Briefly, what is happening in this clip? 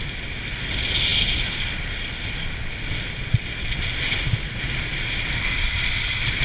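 Skis sliding and carving on snow, a steady hiss over the low rumble of wind on the camera's microphone, with a few dull thumps as the skis hit bumps.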